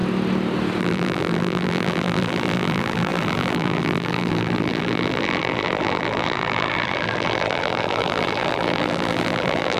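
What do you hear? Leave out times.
Turbofan jet engines of Airbus A320 airliners running loud and steady as the planes roll along the runway.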